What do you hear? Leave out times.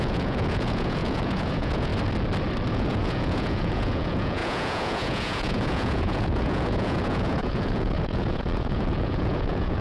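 Wind buffeting the microphone: a loud, steady rush of noise that surges a few times.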